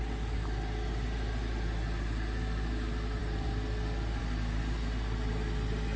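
2022 Jeep Wrangler Rubicon 4xe running at a slow crawl through a rutted sand trench: a steady low rumble with a constant hum, without revving.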